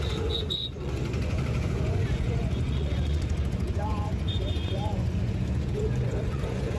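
Roadside traffic noise: a steady low rumble of idling and passing engines from motorcycles and auto-rickshaws, with scattered voices of people nearby.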